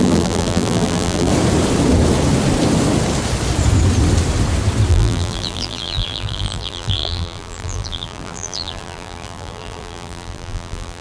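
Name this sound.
rain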